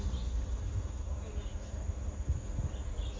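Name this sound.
car engine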